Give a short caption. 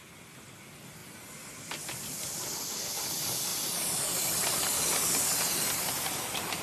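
Miniature steam locomotive, a model of an SR 'Merchant Navy' class Pacific, passing close with steam blowing from low at its cylinders.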